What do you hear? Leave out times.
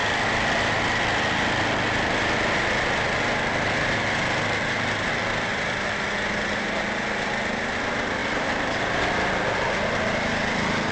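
Two-stage gas snowblower's small engine running steadily under load, a loud unbroken drone.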